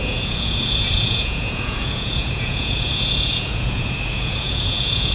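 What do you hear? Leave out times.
Amazon rainforest insect chorus: steady high-pitched buzzing.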